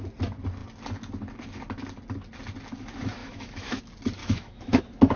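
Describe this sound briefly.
Hands handling a baseball card box and its wrapped packs on a table: cardboard flaps worked open, pack wrappers crinkling and packs tapping down in many short clicks and knocks.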